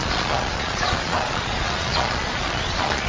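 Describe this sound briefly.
Birds calling outdoors: a dense, irregular run of short chirps and clicks, with a few brief high-pitched calls, over a low steady hum.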